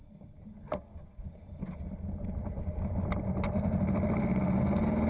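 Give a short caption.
Summer toboggan (alpine coaster) sled setting off and rolling along its track.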